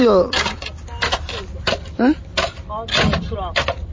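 Sharp metallic clinks and knocks, a string of single strikes spread over a few seconds, as a pry bar is worked at the foot of a large sheet-metal gate to lever it into position.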